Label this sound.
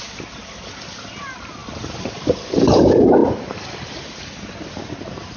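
voices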